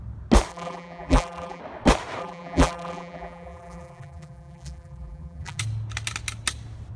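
Four 9mm shots from a Glock 19 Gen 4 pistol, evenly spaced about three-quarters of a second apart, each trailing a short echo. A quick run of light clicks follows near the end.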